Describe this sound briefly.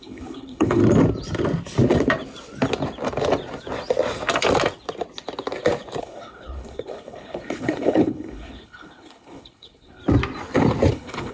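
Handling noises: a key ring jangling and clicking, with scattered knocks and clatter as a scooter's seat is unlocked with the key and lifted.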